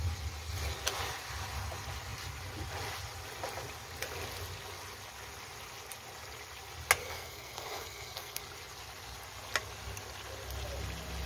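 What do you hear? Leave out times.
Chicken adobo simmering and sizzling in a wok over a wood fire, with a steady hiss and occasional sharp clicks.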